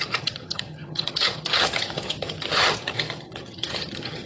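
Wrapper of a WWE trading-card pack crinkling and tearing as it is opened by hand, a run of sharp crackles with a few louder rustles between about one and three seconds in.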